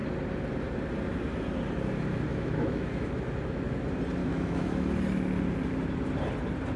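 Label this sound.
road roller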